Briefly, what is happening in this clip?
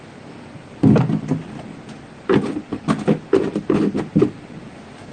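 A series of separate knocks and clunks.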